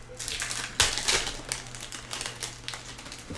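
Foil wrappers of trading card packs crinkling in several short bursts as the packs are handled and opened.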